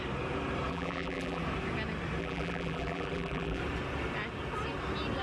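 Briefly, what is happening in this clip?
Steady airliner cabin noise from the engines and airflow.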